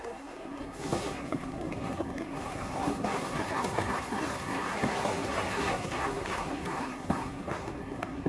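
Spatula stirring thick khopra mithai paste (coconut, semolina, milk powder, sugar and ghee) in a non-stick pan, with wet squelching strokes and a fine crackle from the paste cooking in ghee. The strokes grow busier about three seconds in.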